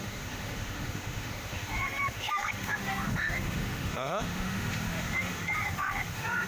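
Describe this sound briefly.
People talking in short phrases over a steady low rumble.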